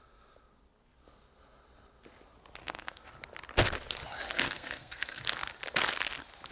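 Plastic compost bag crinkling and rustling as it is handled, starting about two and a half seconds in, with a single heavier thump about three and a half seconds in.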